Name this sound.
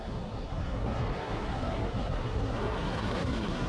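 surf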